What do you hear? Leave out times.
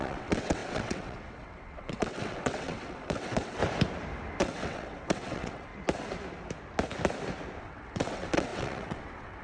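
Fireworks display: a rapid, irregular run of sharp bangs with crackling between them.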